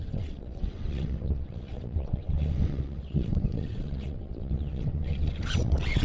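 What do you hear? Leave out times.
Wind buffeting the microphone in a steady low rumble.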